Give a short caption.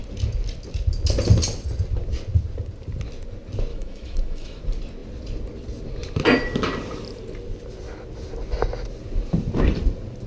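Footsteps on a hard floor and camera handling noise.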